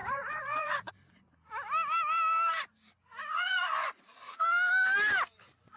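A husky-type dog vocalizing in high, wavering yowls. It starts with a quick run of about six short rising-and-falling yips, then gives several longer calls; the longest, about four and a half seconds in, rises and then falls away at its end.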